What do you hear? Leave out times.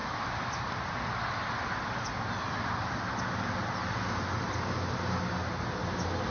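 Steady background road-traffic noise.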